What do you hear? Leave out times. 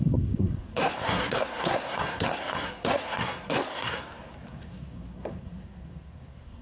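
Rifle shots fired in quick strings.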